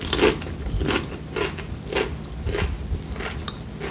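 A mouthful of tortilla-chip nachos being chewed, with faint crunches about twice a second, the first the loudest.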